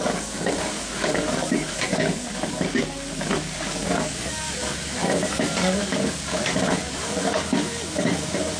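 A long-handled metal spatula scraping and knocking against a large metal pot as it stirs onions and spices frying in hot oil, with a steady sizzle underneath. The strokes come irregularly, several times a second.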